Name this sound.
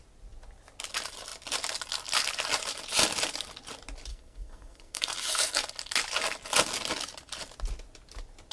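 card pack wrapper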